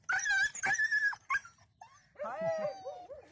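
A dog whining and yelping: three loud, high-pitched cries in the first second and a half, followed by lower, wavering whimpering.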